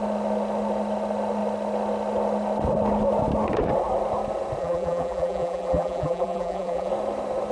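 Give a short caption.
Steady low hum with a drone above it, broken by scattered light clicks and a few breathy puffs and rustles close to the microphone.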